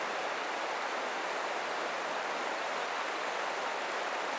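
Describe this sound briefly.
A river rushing steadily, an even wash of flowing water.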